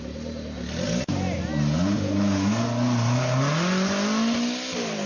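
Off-road buggy engine revving hard as the wheels spin in a muddy ditch. The pitch climbs steadily for about four seconds, then falls quickly near the end, over the noise of muddy water spraying up.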